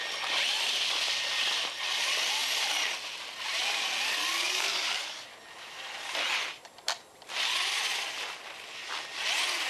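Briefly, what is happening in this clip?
Electric motor and drivetrain of a Traxxas Stampede RC truck whining as it drives on snow. The pitch rises and falls with the throttle, and the sound drops out briefly several times when the throttle is let off.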